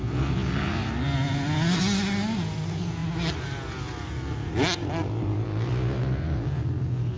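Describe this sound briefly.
Several motocross dirt bikes riding the track, their engines revving up and down through the gears.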